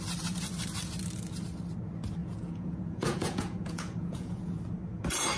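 Black pepper shaker being shaken over raw catfish, a fast rattling of grains for about two seconds. Then a few sharp clicks as spice bottles are handled, with a louder brief rustle near the end as the next bottle is grabbed.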